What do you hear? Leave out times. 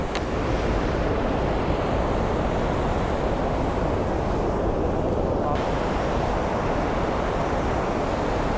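Loud, steady rushing of a mountain stream cascading over boulders.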